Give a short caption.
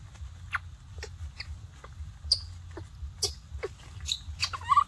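Baby monkey crying.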